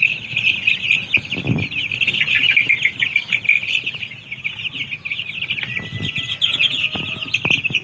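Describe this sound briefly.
A large flock of month-old country (nattu kozhi) chicks peeping together in a dense, continuous chorus, with separate chirps and calls rising out of it all through. A faint low steady hum runs underneath.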